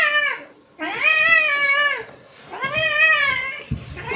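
Hairless cat meowing in long, drawn-out yowls, three in a row with short gaps, in protest at a baby lying on top of it. A brief rustle follows near the end.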